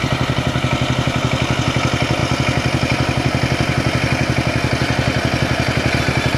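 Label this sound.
power tiller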